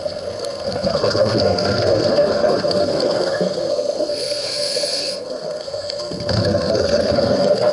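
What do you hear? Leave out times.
Scuba regulator breathing heard underwater: a hissing inhalation through the demand valve.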